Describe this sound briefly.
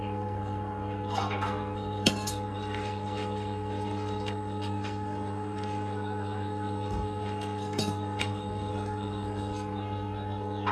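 Irregular metallic clinks and taps of tools and metal parts being handled during handbrake work, over a steady hum.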